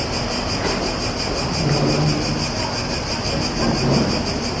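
Steady, high-pitched insect chorus with a rapid, even pulse.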